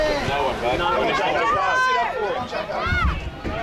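Several voices shouting and calling over one another, some of them high-pitched and shrill, from spectators and young players at a junior football match. A brief low rumble comes about three seconds in.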